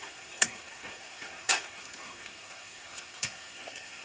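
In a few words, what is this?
cooking pot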